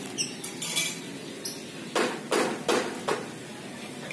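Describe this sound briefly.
Light metallic clinks and taps: a few faint high clicks early.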